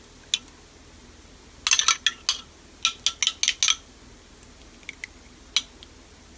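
A metal spoon clinking against a small glass bowl while stirring a thin syrup. About one and a half seconds in there is a quick run of about a dozen sharp clinks lasting two seconds, then a few lighter taps near the end.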